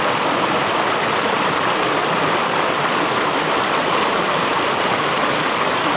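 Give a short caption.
A shallow, rocky creek running over and between stones: a steady rush of flowing water.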